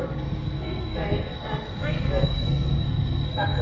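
Diesel freight locomotive hauling tank wagons, its engine running with a heavy low rumble that grows slightly louder as it approaches, and a thin steady high whine over it. A voice is heard intermittently over the train.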